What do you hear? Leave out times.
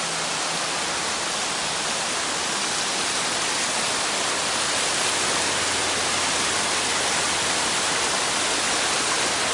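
A rushing stream: a steady, even rush of water.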